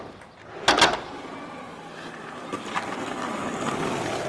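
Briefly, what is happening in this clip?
Skateboard wheels rolling on smooth concrete, broken by a few sharp clacks of the board popping and landing.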